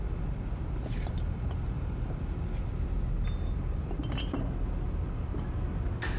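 Steel parts of a Kenter shackle and anchor chain clinking and knocking together as they are handled. There are a few sharp metallic clinks, one about halfway and several close together near the end, over a steady low rumble.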